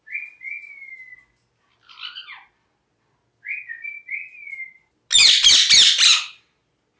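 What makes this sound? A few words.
parakeet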